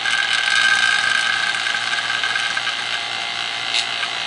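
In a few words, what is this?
vacuum pump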